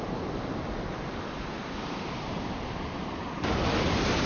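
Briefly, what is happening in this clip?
Ocean surf breaking and washing up the beach, with wind buffeting the microphone. The waves swell and crash several times.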